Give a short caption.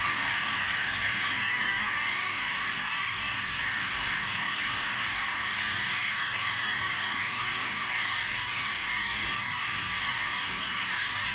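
Model railway freight wagons rolling along the track: the metal wheels give a steady, even rolling whirr.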